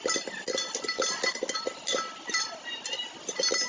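Popcorn kernels popping in a covered metal pan: rapid, irregular pops, several a second, as the kernels strike the lid, which gives a short metallic ring with each hit.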